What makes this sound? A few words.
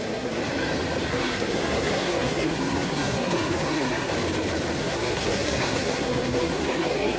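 freight train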